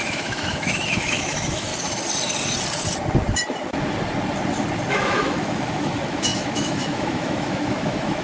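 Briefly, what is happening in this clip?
Large wood lathe running with a steady hum while a long-handled gouge cuts the spinning red wood blank, the scraping of the cut coming and going in several passes.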